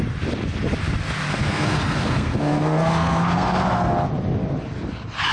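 Rally cars running hard at full throttle. The engine note steadies to a strong, held pitch from about two and a half to three and a half seconds in. A sudden hiss near the end comes as the next car arrives.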